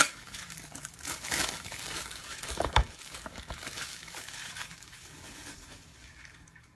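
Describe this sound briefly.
Crinkling and rustling of plastic trading-card packaging being handled, in uneven bursts.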